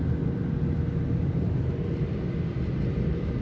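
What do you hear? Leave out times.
Car wash blower dryers blowing air over the car, heard from inside the car.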